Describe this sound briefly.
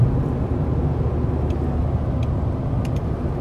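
Steady driving noise heard from inside a small car's cabin: a low rumble of tyres on the road and the engine at cruising speed, with a few faint ticks.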